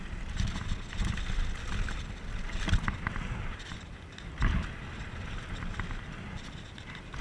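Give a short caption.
Mountain bike riding fast down a dusty dirt trail: a steady rumble of tyres on dirt, wind on the microphone and the bike's rattle, broken by four sharp knocks as the bike hits bumps.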